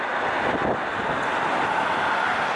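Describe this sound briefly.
Diesel express passenger train passing at speed.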